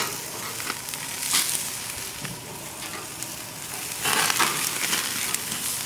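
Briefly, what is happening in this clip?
Vegetables sizzling on a hot grill grate: a steady hiss, broken by several short, louder bursts of crackle and scraping as pieces are turned and moved with metal tongs.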